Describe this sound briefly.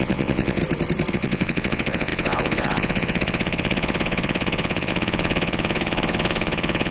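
Small fishing boat's engine running steadily under way, one even low note with a fast regular pulse. Brief voices break in now and then.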